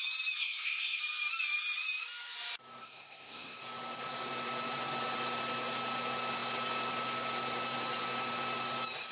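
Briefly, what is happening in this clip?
Woodshop power tools working ash. After a brief rub of wood on wood, a machine winds down with a falling tone.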